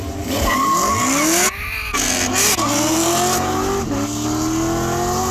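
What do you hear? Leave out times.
Full-bolt-on C7 Corvette and Gen 6 Camaro launching side by side from a dig and accelerating hard.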